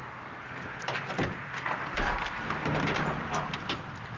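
Light clicks and knocks with dull thumps about a second and a half and two seconds in, over a steady low hum: a car's hood being unlatched and lifted.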